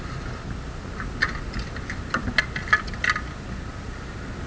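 A run of light metallic clicks and ticks from the key and the fuel-tank cap of a TVS Apache RTR 160 motorcycle being handled as the cap is shut, bunched together in the middle of the stretch.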